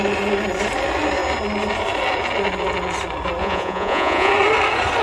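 Brushed 550 electric motor and geared drivetrain of a Traxxas TRX-4 RC crawler whining as it crawls over roots, the pitch shifting up and down with the throttle.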